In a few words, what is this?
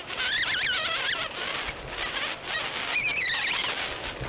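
bicycle brake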